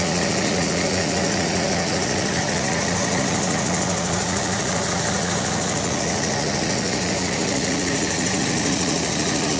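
A machine engine running steadily with an even, low hum.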